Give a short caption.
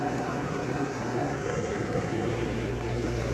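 Asphalt paver's diesel engine running steadily as it lays asphalt.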